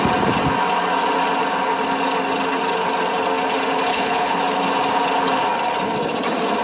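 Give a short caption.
Electric cable winch switched on and running steadily, its motor whining as it pulls a load up a trailer ramp that the load would not climb on its own.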